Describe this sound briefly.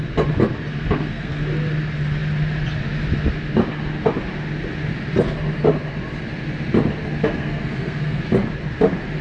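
Mountain coaster sled running along its steel rail track: a steady rumble from the wheels with a constant low hum, broken by frequent irregular clacks and knocks.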